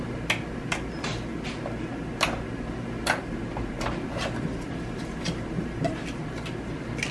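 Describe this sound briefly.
Slime being poked and squeezed by hand, making irregular sharp clicks and small pops as air pockets burst, over steady low background noise.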